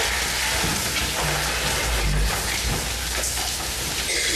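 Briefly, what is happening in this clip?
Audience applauding in a concert hall.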